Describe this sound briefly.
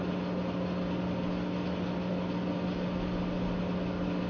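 Steady machine hum with one strong low tone and fainter higher tones above it, unchanging in pitch and level.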